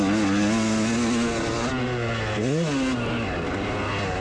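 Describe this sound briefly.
Dirt bike engine revving hard and backing off over and over, its pitch rising and dropping repeatedly, with several longer, louder pulls.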